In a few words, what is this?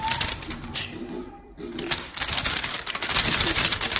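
cat toy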